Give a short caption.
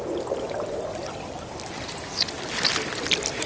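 Underwater ambience.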